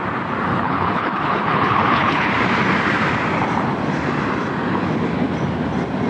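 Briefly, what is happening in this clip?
Union Pacific freight train's cars rolling past.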